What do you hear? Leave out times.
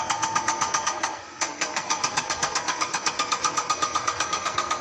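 Tracked excavator working, its engine running under load with a fast, even pounding rhythm.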